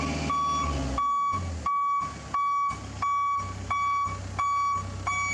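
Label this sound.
reversing alarm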